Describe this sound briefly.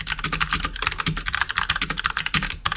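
Steady, fast typing on a GMMK mechanical keyboard fitted with Kailh BOX Pink clicky switches, whose click bars give each keystroke a crisp click in a dense stream.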